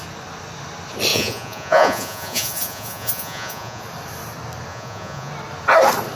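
A small dog barking at a passing airplane: two sharp barks about four seconds apart, with a softer, lower woof just before the first.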